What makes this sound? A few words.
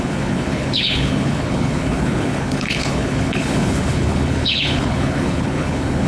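bird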